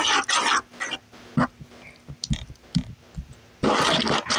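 Hands kneading sticky glue-based butter slime just sprayed with activator: squishing, scraping noise in a burst at the start and again near the end, with a few small sticky clicks between.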